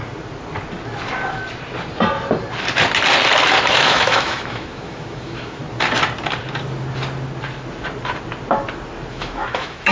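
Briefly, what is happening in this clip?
Kitchen handling sounds: scattered clinks and knocks of dishes and utensils.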